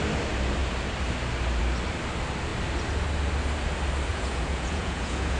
Soundscapes > Urban
Busy Traffic With Low Planes Passing By And Subtle Bird Sounds
Recorded with Zoom H6 XY-Microphone. Location: Athens / Greece; on a balcony in Akadimias Steet in March 2025.